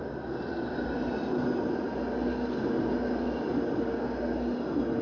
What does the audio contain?
Soundscapes > Urban
voice 11 18-11-2025 tram
Rattikka, Tram, TramInTampere